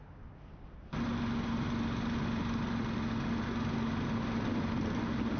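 Snowdog motorized tracked sled running at a steady speed across the ice: a constant engine hum over a broad rushing noise, starting abruptly about half a second in.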